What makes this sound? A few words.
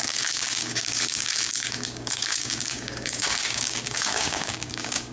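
card pack wrapper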